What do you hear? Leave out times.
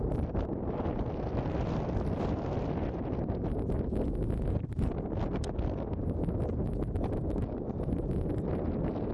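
Wind buffeting the microphone: a loud, steady, gusty rumble.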